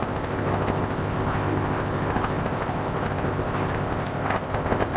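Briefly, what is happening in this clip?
Helicopter cabin noise: the steady drone of the rotor and engine through an open door.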